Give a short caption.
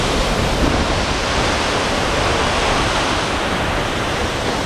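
Steady rushing roar of a large glacier-fed waterfall falling onto rocks.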